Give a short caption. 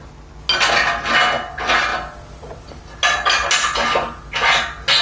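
Steel socket-head bolts clinking against a steel connector plate and square steel tube as they are fitted by hand into nuts welded inside the tube. It is a quick run of metallic clinks and clicks in three spells with short pauses between them.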